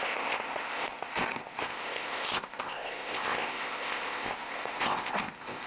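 Camera handling noise beside a bicycle: several sharp clicks and knocks over a steady rustling hiss, with a cluster of knocks about five seconds in.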